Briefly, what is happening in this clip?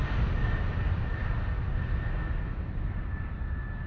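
A deep rumbling noise slowly dying away, growing duller as it fades.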